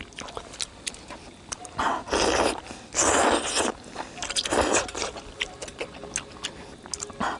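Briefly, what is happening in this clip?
A person eating starch noodles (粉條) from a bowl.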